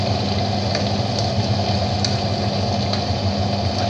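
Pot of plov rice simmering as its last water boils off: a steady bubbling hiss, with a couple of faint clicks as a plastic spatula smooths the rice.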